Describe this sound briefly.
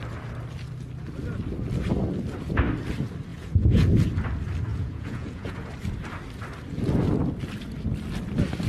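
Indistinct voices over the knocks and rustle of a handheld camera being carried on the move, with a low steady hum through the first part and several sharp knocks.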